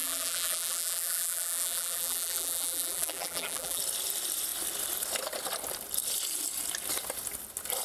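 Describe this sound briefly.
Beef broth pouring in a steady stream from a carton into a hot enamelled cast-iron Dutch oven of vegetables and black-eyed peas, gushing and splashing.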